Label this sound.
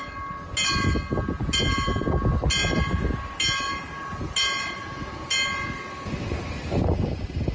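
crossing bell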